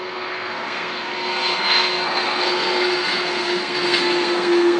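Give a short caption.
Airbus KC-30A tanker's twin turbofan engines whining as it rolls along the runway after landing. The sound grows louder as it passes close, and the engine tones fall slowly in pitch as it goes by.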